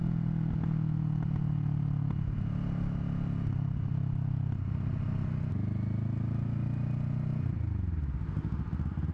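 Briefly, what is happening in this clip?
2014 Kawasaki Ninja 650's parallel-twin engine running steadily at highway cruising speed, with wind rush on the helmet-mounted mic.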